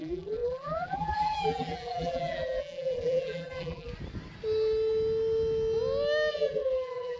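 A young child's long, drawn-out vocal sounds. The first rises sharply in pitch and then slowly falls over a few seconds, and the second is a long held note with a brief lift near its end. A low rumble from the moving ride runs underneath.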